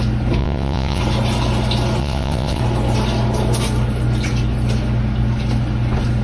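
Water being poured into a baking dish of beef neck bones, over a steady low hum.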